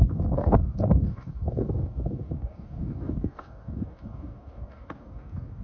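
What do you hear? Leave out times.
Low, irregular rumbling and knocking on the camera's microphone from wind and handling as the camera is carried over rocks.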